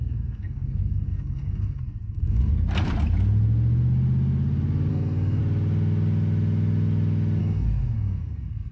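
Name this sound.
vehicle engine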